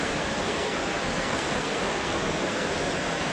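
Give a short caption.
Creek water flowing in a steady, even rush.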